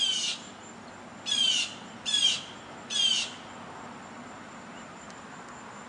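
A bird calling four times, about a second apart, each call short and sweeping down in pitch.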